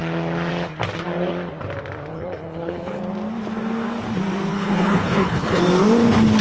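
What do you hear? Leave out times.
Rally cars at full throttle on a stage, engines revving hard through gear changes in several separate passes, with a few sharp bangs from the exhaust in between. The last pass is the loudest.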